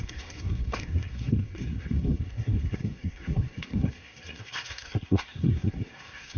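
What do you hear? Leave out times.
Footsteps on dry leaves and a dirt path, with irregular low thumps of wind or handling on a handheld microphone.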